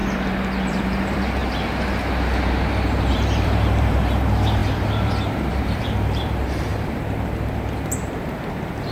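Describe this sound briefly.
Small birds chirping in short, high calls scattered through a steady outdoor hiss.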